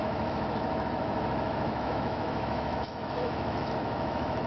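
Engine of a cruise boat running steadily underway: a loud, constant rumble with a brief dip in level about three seconds in.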